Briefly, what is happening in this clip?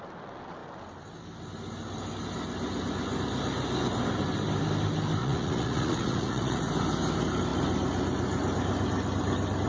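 Car driving, heard from inside: an even road and engine rumble.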